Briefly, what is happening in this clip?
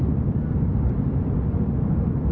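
Airliner cabin noise aboard an Airbus A340-300: a steady low rumble of engines and airflow with a constant hum, and a few faint light clicks.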